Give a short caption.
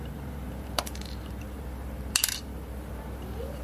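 A few light metallic clicks from a thin metal rod and small tools being handled against a wooden block.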